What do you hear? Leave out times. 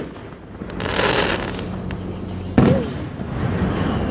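Aerial fireworks shells bursting: a falling whistle ending in a sharp bang, a crackling hiss.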